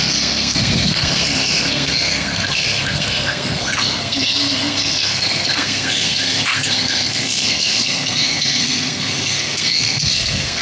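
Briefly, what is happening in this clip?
Small birds chirping continuously in quick short notes, with a few sharp clicks in between.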